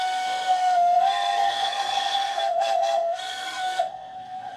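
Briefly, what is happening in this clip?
Steam whistles of Furka HG 3/4 rack steam locomotives. One whistle sounds and ends in a short double toot.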